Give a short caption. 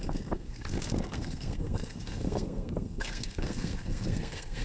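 Downhill mountain bike ridden fast down a dirt forest trail, heard from a camera mounted on the bike: tyres rolling over loose dirt and leaves, with frequent rattles and knocks over bumps and wind buffeting the microphone.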